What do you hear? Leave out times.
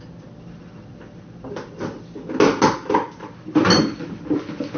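Plastic food-storage tub and its snap-on lid being handled and pressed shut: a single click.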